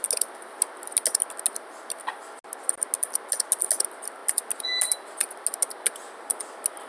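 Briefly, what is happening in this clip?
Typing on a computer keyboard: fast runs of key clicks broken by short pauses.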